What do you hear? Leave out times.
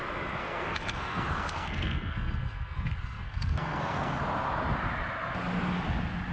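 Riding a bicycle along a highway: wind rushing over the microphone mixed with passing car traffic, with a few sharp clicks.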